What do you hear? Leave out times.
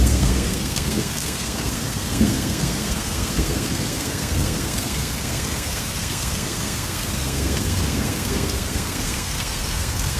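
Steady rain of a light thunderstorm.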